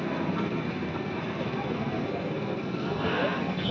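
Steady road traffic noise, an even rush of vehicles passing by without a break.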